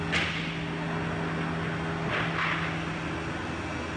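Masterwood 12.25 CNC nesting machine running with a steady hum, with a short hiss about a third of a second in and two more close together about two and a half seconds in.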